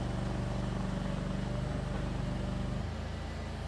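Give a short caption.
Kanga mini loader's engine running steadily as the machine is driven, with a thin steady whine over the engine note.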